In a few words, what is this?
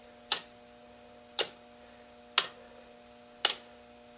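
battery zapping spark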